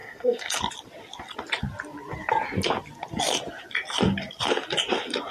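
People chewing with mouths open while eating roti and rice with tomato chutney: irregular wet mouth clicks and lip smacks, several a second.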